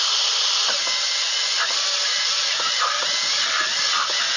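Electric facing tool (reamer) on a butt-fusion jig, running steadily as it trims the ends of blue plastic Aquatherm pipe square for fusing.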